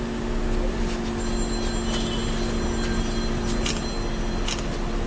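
Steady hum of an idling motor vehicle engine, with a few short clicks in the second half.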